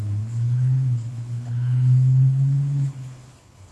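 A man's low, closed-mouth thinking hum, "hmmm", held for about three and a half seconds with a slight waver in pitch.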